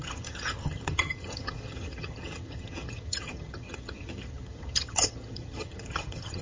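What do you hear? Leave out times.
Close-miked chewing and crunching of fried pasta and cucumber.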